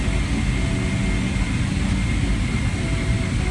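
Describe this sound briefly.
Steady cabin noise aboard a Boeing 777-300ER: a low rumble of air-conditioning and aircraft systems with a faint, steady high whine over it.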